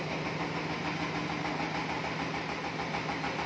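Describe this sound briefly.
Diesel engine of a mobile rice milling machine running steadily, with a fast, even chugging beat.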